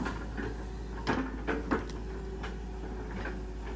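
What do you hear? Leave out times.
Hitachi EX120 hydraulic excavator's diesel engine running steadily as its bucket works loose soil.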